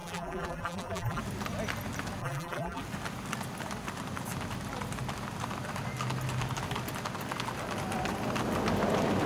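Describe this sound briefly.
Many horses' hooves clip-clopping on an asphalt road as a line of riders passes at a walk, a dense, steady patter of hoofbeats.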